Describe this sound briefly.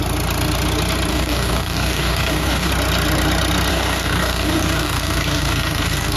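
Powertrac Euro 50 tractor's diesel engine running steadily while it pulls a rotary tiller through a flooded paddy field.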